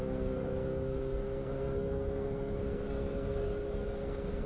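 Honda CBR1000RR inline-four engine running at steady revs while cruising, a constant even hum over a low rumble of wind and road noise.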